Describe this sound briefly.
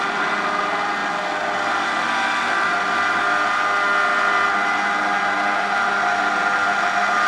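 Hand-held immersion blender motor whirring steadily as it purées chunky pumpkin soup in a cast-iron pot, stopping for a moment several times and starting again.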